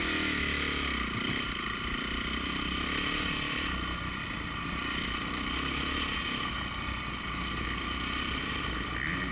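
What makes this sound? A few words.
motorcycle engine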